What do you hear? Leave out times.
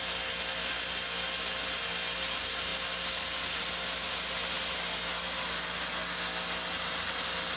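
Animal-feed pellet mill running steadily with a constant machine hum while pressing feed into pellets.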